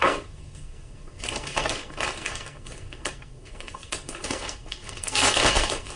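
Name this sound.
plastic bag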